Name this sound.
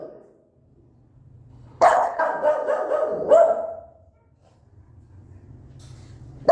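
dog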